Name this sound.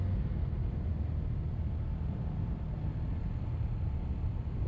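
motorcycle engine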